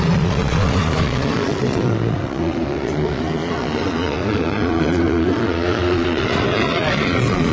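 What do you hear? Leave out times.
Limited late model stock car engines running around the oval. Their pitch rises and falls, and the sound swells and fades several times as the cars pass.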